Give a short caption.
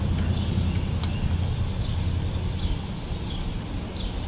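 Wheelchair chest-strap buckle being fastened: small clicks of strap and buckle handling.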